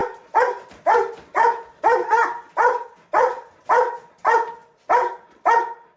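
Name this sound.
dog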